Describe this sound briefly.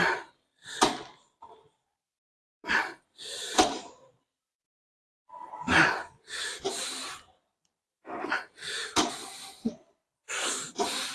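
A man breathing hard through a set of machine shoulder presses: forceful exhales and gasps come in short bursts, about one per rep, with gaps between them. A few sharp clicks fall among the breaths.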